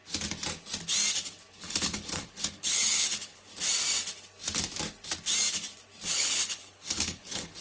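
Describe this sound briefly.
LEGO Mindstorms NXT Rubik's cube-solving robot at work: its motors whir in rapid short bursts, one after another, as it tilts and twists the cube, with clicks and clatter from the plastic parts and cube.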